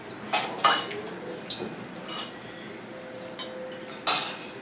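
Light metallic clinks of small ritual spoons (uddharani) against silver water vessels and plates, about six short clinks scattered through a few seconds.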